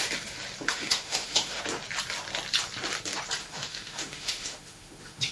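Chewing and crunching of crispy fried chicken and a burger: a string of soft, irregular crackles and mouth clicks that thins out near the end.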